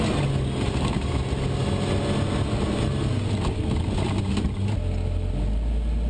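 Steyr-Puch Pinzgauer's engine heard from inside the cab, running under load with changing revs over a rough dirt track, with a couple of knocks and rattles. About four and a half seconds in it settles to a steady low idle as the vehicle stops.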